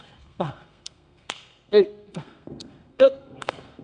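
A man marking a dance rhythm with three short sung syllables, the last the loudest, with sharp clicks scattered between them.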